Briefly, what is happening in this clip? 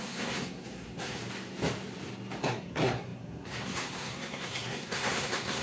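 Water heating in a lidded stainless-steel pot on a stove burner.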